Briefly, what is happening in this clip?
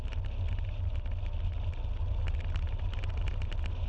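Motorcycle riding at steady cruising speed, heard from a camera mounted on the bike: a constant low wind rumble on the microphone with the engine running underneath.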